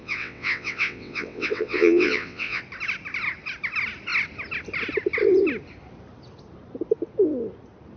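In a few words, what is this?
pigeon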